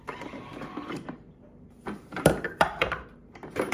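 Knocks and clatter of a Thermomix's stainless steel mixing bowl being handled and lifted out of its base, with the loudest knocks in the second half.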